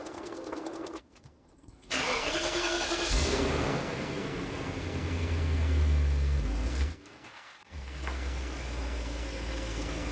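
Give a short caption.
BMW E38 740i's 4.4-litre M62TU V8 started from cold and running, in several cut-together shots.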